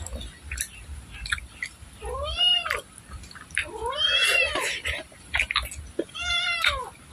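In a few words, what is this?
cat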